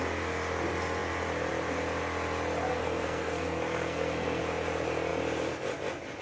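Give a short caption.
Jackhammer running.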